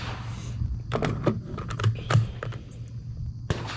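Short-barrelled AR-style rifle being handled at the bench: a string of sharp metallic clicks and clacks, with brief rustling before and after.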